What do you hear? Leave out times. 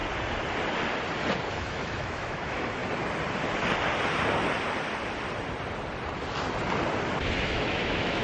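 Surf breaking and washing up the beach, with wind buffeting the microphone in a steady rushing noise.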